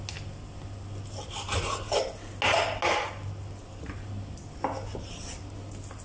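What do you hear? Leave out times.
Kitchen knife slicing raw chicken breast on a wooden cutting board, the blade knocking on the board in scattered strokes.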